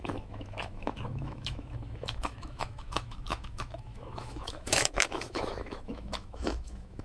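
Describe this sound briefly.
Close-miked eating: a man chewing and biting into pieces of chicken curry eaten by hand, a dense run of irregular wet clicks, smacks and crunches.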